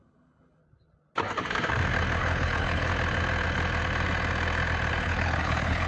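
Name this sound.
diesel generator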